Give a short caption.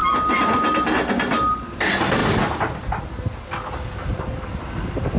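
Cat 314E L hydraulic excavator running, its diesel engine and hydraulics working as it tracks and swings.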